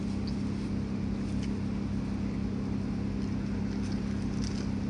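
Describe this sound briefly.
Steady low mechanical hum, like a motor or appliance running, with a few faint clicks.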